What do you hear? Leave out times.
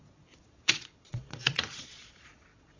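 Paper rustling and crinkling as sheets are handled and laid on a cutting mat.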